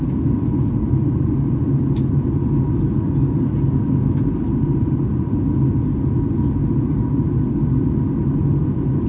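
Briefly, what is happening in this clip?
Steady cabin noise of a Boeing 737 MAX 8 in flight: a dense, even rumble of its CFM LEAP-1B engines and the airflow past the fuselage, with a faint steady high tone.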